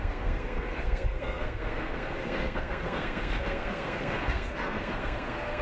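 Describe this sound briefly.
Keio 7000 series field-chopper commuter train heard from inside the car while running: a steady rumble with rail-joint clatter and faint steady motor tones.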